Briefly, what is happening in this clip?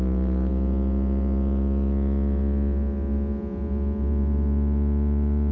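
Sine-wave bass sweep played through two 10-inch car subwoofers, heard inside the car: one loud, steady tone rising slowly from the mid-30s Hz to the low 70s Hz, with heavy distortion overtones, reaching about 138 dB around 54–57 Hz, the frequency where the cabin peaks.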